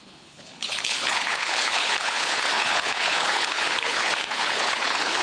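Audience applause that breaks out suddenly about a second in, then carries on steadily.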